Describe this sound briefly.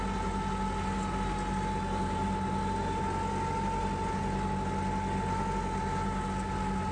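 Tractor engine running steadily under load, heard from inside the cab, with a steady whine over its drone.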